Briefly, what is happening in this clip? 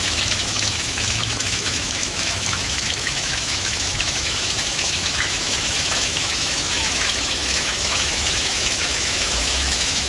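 Heavy rain pouring down and splashing into puddles on muddy ground, a steady dense patter of countless drops.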